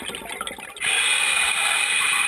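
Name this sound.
scuba regulator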